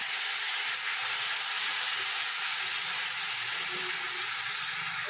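Water poured into a hot karai of cauliflower and potatoes fried in spice paste, hissing and sizzling steadily as it hits the hot oil and masala.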